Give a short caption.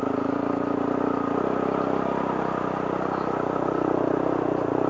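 Yamaha WR250R's single-cylinder four-stroke engine running steadily as the dirt bike ploughs through deep flood water, with water splashing up around the front wheel.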